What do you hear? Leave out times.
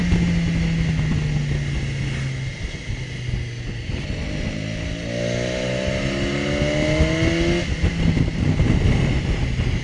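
BMW S1000XR's inline-four engine, heard from the saddle, accelerating and easing off through a series of bends: its pitch climbs in short rising runs and drops back several times. A steady rush of wind and road noise runs underneath.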